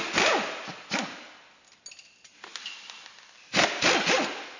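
Impact wrench undoing the big end cap bolts in short bursts: three main bursts, at the start, about a second in and just before four seconds, each followed by the motor spinning down.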